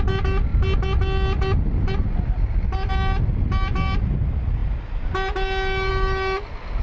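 Vehicle horns honking as a convoy of passing cars and a truck: a run of quick short toots in the first couple of seconds, a few scattered toots, then one long blast of about a second a little after five seconds in, over a steady low rumble of the vehicles.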